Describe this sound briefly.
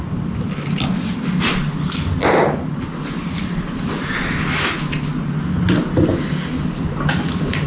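Small metal clicks and scrapes from an orthopaedic depth gauge being worked in and withdrawn from a screw hole in a steel bone plate on a model femur.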